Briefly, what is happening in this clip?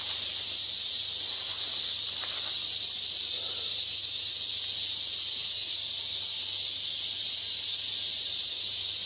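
Steady high-pitched hiss of an insect chorus in forest, unbroken and even throughout.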